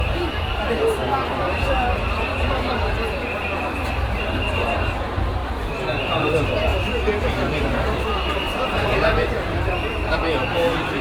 Baixi, Tongxiao Township - Walk in the alley
Walk in the alley, Matsu Pilgrimage Procession, Crowded crowd
9 March 2017, 13:27